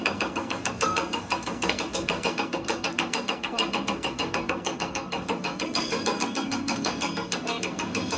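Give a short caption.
Welder's chipping hammer tapping rapidly and steadily on the weld build-up of a repaired shaft, chipping off slag.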